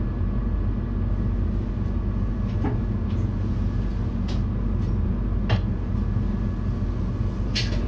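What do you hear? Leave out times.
VIRM double-deck electric train running, heard from inside the driver's cab as a steady low rumble.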